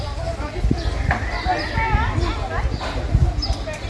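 Indistinct children's and people's voices in the background, with hollow knocks and thumps of footsteps on the wooden boards of a children's play tower, one sharper knock about a second in.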